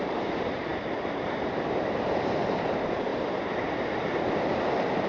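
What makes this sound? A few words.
skiing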